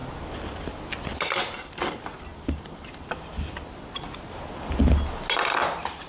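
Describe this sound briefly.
Metal tools clinking and knocking against a wooden frame as steel bar clamps are shifted and a steel square is set against the joint.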